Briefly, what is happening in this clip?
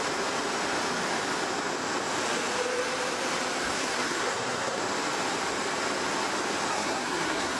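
Large flatbed UV printer running: steady machine noise.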